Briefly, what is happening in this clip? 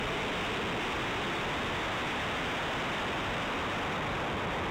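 Loud, steady rush of air over the onboard camera of a high-power model rocket climbing after launch. The airflow overloads the microphone into an even roar.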